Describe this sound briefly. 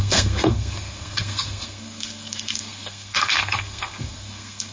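Scattered knocks and clatter of tools being handled on a chainsaw's engine housing.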